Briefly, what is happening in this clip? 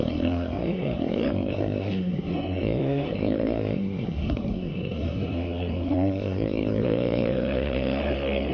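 Kawasaki KX250F motocross bike's single-cylinder four-stroke engine racing around a dirt track. Its pitch rises and falls again and again as the throttle is opened and closed and the gears change.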